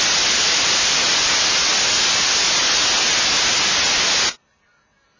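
Loud, steady hiss of static in the recording's audio, which cuts off suddenly near the end and leaves only a faint hiss.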